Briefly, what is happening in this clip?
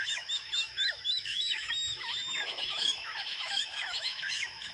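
Bush chorus of several birds calling and chirping.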